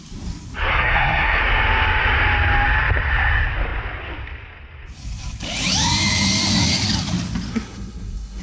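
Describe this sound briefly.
Large-scale RC off-road truck built on Losi 5ive parts driving hard on dirt. Its motor whines up in pitch again and again as it accelerates.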